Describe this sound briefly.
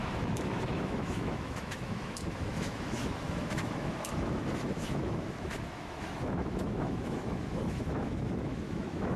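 Wind buffeting the camera microphone, a steady low rumble.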